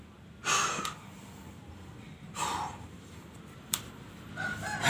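A man breathing hard, out of breath after a set of strokes on a hand pump: two heavy breaths about two seconds apart, then a sharp click near four seconds in.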